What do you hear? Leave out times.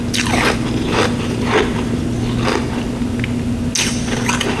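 Close-up crunching and chewing of humidifier frost chunks: a dense run of sharp, crisp crunches as the frost is bitten and chewed.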